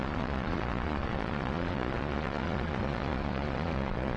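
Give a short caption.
Light aircraft's piston engine running steadily in flight, loud, with wind rushing over the microphone.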